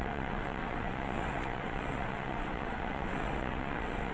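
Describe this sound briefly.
Graphite pencil drawing on paper, faint scratching strokes over a steady background hiss and hum.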